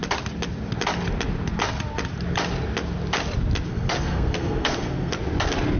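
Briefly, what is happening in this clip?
Staged battle gunfire.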